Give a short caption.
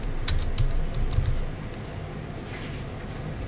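Typing on a computer keyboard: an irregular run of key clicks, a pause.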